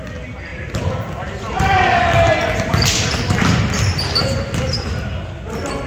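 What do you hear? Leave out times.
Basketball game on a hardwood gym court: the ball bouncing repeatedly as it is dribbled, with players' voices calling out, all echoing in a large gym.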